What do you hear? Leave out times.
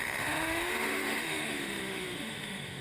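A Pitster Pro pit bike's single-cylinder four-stroke engine, ridden hard, revving up and dropping back again and again as the throttle opens and closes.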